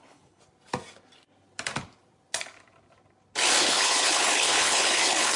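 A few light knocks, then about two-thirds of the way in an electric jigsaw starts up and runs steadily, its blade cutting through thin plywood.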